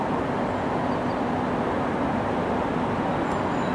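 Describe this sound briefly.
Steady outdoor background rumble and hiss with a faint steady hum, unchanging in level.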